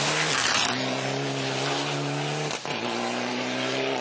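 Rally car blasting past at speed with a loud rush of engine and tyre noise, then its engine holding a steady high-revving note as it pulls away. A brief break near three seconds in is a gear change.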